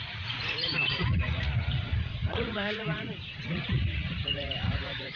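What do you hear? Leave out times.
People talking in the open.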